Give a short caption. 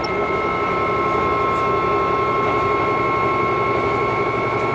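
Cabin running sound of a KiHa 11-100 diesel railcar accelerating. The engine and transmission whine climbs slowly in pitch over the running noise.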